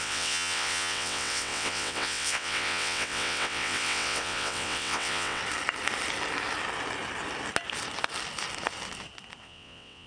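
Self-igniting chemical fire from a powder-and-liquid mix in a cup, burning with a steady rush and many sharp crackles and pops, dying down near the end.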